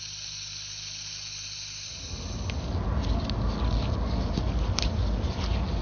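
Compressor-driven brake fluid suction tool hissing steadily as it draws old fluid out of the brake master cylinder reservoir, cutting off about two and a half seconds in. Then come light handling noises and a few small clicks.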